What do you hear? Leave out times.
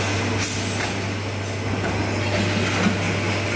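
Steady industrial machinery noise: a constant low hum under a rushing hiss, with a few light knocks.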